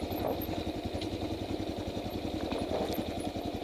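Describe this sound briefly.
Motorcycle engine running steadily on a downhill rocky dirt track, heard from a helmet-mounted camera.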